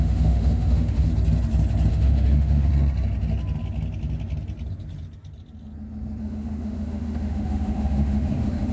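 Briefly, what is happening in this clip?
Engines of two classic Chevrolet Advance Design pickup trucks rolling past at low speed, one after the other.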